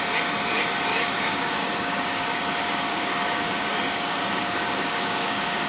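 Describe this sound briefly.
Electric nail drill running with a steady whine while its cylindrical burr grinds down a toenail thickened by fungal infection, in repeated short scraping passes.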